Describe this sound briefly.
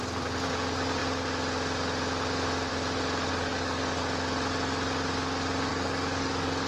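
Craftsman walk-behind lawn mower engine running just after starting.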